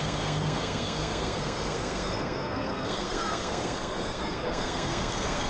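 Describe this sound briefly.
Steady, loud city street noise: an even rush of passing traffic, with a faint high thin whine running through it.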